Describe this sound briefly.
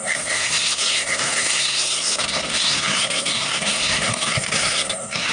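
Wood lathe spinning a large wooden disc while a hand-held turning tool cuts into it, a dense, rapid, uneven scraping chatter of the tool on the wood.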